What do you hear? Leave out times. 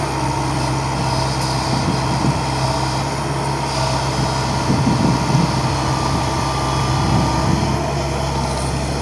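Diesel engine of a JCB tracked excavator running steadily, with a low hum and a higher whine, swelling louder a few times as the machine swings and digs.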